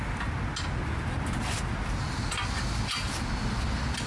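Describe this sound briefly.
Light metallic clicks and clinks, a dozen or so scattered at irregular intervals, as pins and their ring clips are worked into the joints of a black metal drift-raft frame, over a steady low background rumble.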